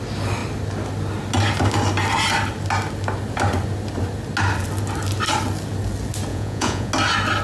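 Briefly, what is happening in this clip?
Bread frying in butter, sizzling in a nonstick frying pan.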